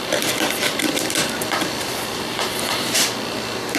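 Light, irregular clicks and taps of a thin brass corner bracket and its small fastener being handled and fitted onto a box corner by hand. There are about half a dozen of them, a second or so apart.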